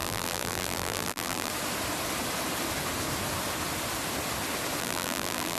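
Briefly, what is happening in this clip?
Water from a small waterfall cascading over rock ledges, a steady, even rushing.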